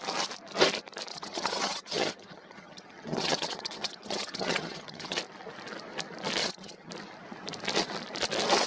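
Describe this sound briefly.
Strong wind buffeting the camera's microphone, a rough rush that swells and drops in uneven gusts, with many sharp crackles.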